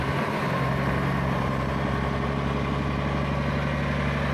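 Engine of a heavy-haul transport vehicle moving a multi-axle modular trailer, running steadily at an even low pitch.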